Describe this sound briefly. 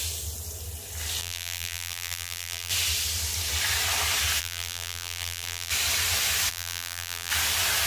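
Fish frying in hot oil in a frying pan on a gas stove.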